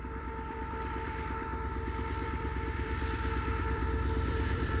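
Diesel locomotive engine working hard under load as it hauls a passenger train up a grade, a fast, even low throb with steady whining tones above it. It grows louder as the locomotive comes past.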